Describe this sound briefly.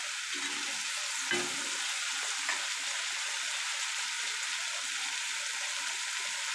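Paneer cubes sizzling steadily as they shallow-fry in hot oil in a kadai.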